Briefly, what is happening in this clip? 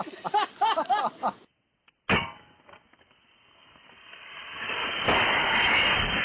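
Punctured lithium polymer (LiPo) battery packs in thermal runaway inside a fireproof LiPo safe bag.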